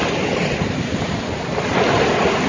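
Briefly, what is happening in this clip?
Small surf breaking and washing up a sandy beach.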